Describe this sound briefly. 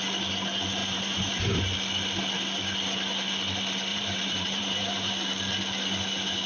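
Electric mixer-grinder running steadily, its small jar grinding chopped red onions into a paste.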